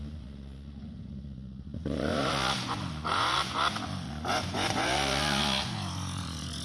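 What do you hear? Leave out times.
2022 Can-Am Outlander 850 XMR ATV's V-twin engine, fitted with upgraded CVTech clutching, revving up and falling back several times as the rider accelerates hard and lets off, the pitch climbing high on each pull.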